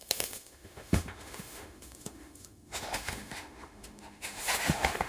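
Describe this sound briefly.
Pages of a book being turned and handled: a series of soft paper rustles.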